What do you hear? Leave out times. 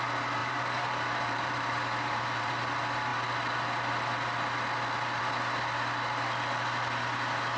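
A few separate knocks and clicks.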